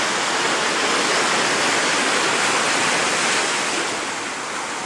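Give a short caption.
Sea surf.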